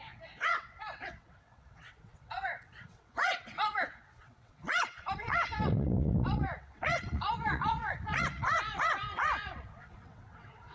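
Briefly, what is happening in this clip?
A small dog barking in short, repeated barks that come in clusters through most of the run, as it works an agility jumps course.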